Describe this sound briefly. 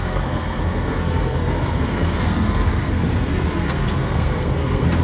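Steady low rumble with a hum, like background traffic or a running motor.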